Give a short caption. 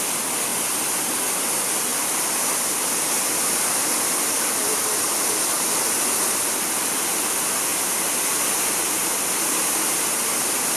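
Artificial waterfall: water pouring in many thin streams over a stepped stone wall and splashing into a pond, a steady, unbroken rush.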